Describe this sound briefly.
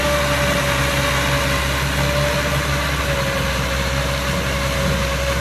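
Massey Ferguson 290 tractor's four-cylinder diesel engine running steadily under load while pulling a rotary tiller through dry soil, with a steady whine over the engine drone.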